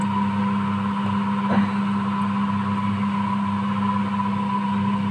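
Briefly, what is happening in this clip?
A steady low hum.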